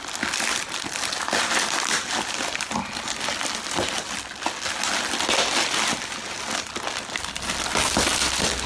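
Plastic mailing bag being torn and pulled open by hand, crinkling steadily with a few sharp ripping cracks. Near the end the crinkling of the plastic wrap inside grows denser.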